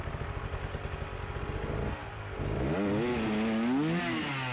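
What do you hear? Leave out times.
Enduro dirt bike engine revving in repeated bursts. The pitch rises and falls with each twist of the throttle.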